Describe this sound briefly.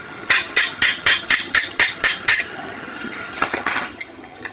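Metal engine parts clinking and tapping as a motorcycle crankcase is worked on by hand during teardown.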